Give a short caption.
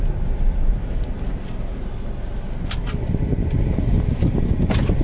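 Car running slowly on a dirt road, heard from inside the cabin as a steady low rumble of engine and tyres.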